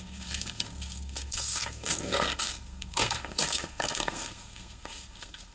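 Clicks and rattles of small plastic and metal parts being handled on a wooden workbench as a flex shaft is threaded onto a WEN rotary tool, with two sharp clicks about three and three and a half seconds in.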